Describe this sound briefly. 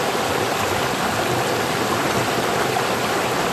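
Water of a small rocky stream pouring over a low rock ledge into a pool, a steady rushing and splashing that does not change.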